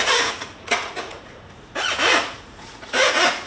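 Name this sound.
marker on balloon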